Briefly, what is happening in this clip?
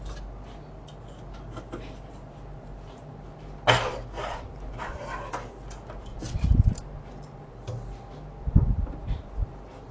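Handling sounds of computer parts being worked on.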